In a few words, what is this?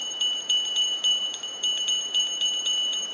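bell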